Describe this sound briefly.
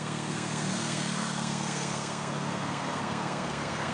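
A road vehicle passing.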